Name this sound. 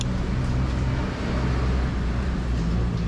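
traffic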